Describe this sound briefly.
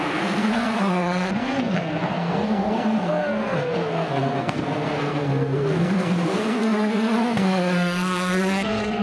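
World Rally Car engines, 1.6-litre turbocharged four-cylinders, revving hard with the pitch climbing and dropping through gear changes as the cars drive through a watersplash, over a hiss of spray. Several cars are heard in turn.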